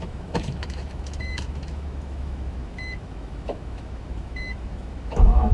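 2004 Nissan Maxima's in-cabin warning chime, four short beeps about a second and a half apart, with a few clicks. Near the end the starter cranks the engine for a cold start, heard from inside the cabin.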